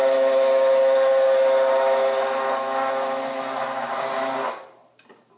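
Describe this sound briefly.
Immersion (stick) blender running in a glass measuring cup, emulsifying egg and oil into mayonnaise.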